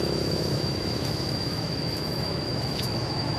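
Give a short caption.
Road traffic passing close by.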